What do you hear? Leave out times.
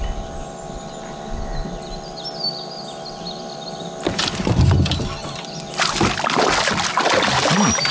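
Ambient sound aboard a fishing kayak: a faint steady hum with a few soft knocks and faint chirps.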